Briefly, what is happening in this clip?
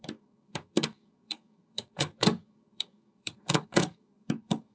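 Small magnetic balls clicking sharply as strips of them snap onto a magnetic-ball model, in quick runs of clicks, with softer sliding and scraping of ball pieces across the table between the runs.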